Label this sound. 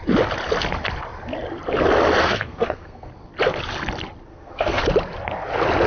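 water splashing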